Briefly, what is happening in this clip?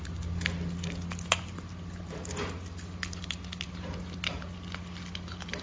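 Black cat biting and chewing a peeled banana: a run of small wet mouth clicks and smacks.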